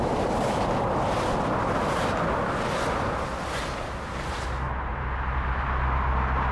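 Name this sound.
footsteps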